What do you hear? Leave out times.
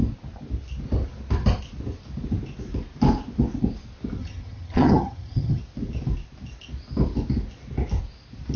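Beagle gnawing on a chew, its teeth making faint, irregular crunches and clicks.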